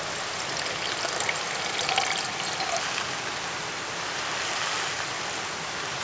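Creek water running steadily over rocks, with a few light clicks about one and a half seconds in.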